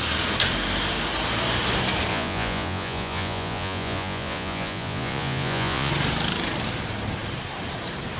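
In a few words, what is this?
car interior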